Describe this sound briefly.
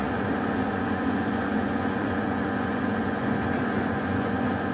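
Doosan 500LC-V excavator's diesel engine running steadily at close range.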